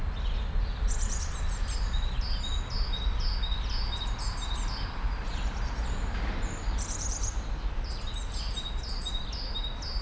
on a bench at nordufer, listening to city hum, distant sounds and a train passing-by on the bridge above
(SD702, DPA4060)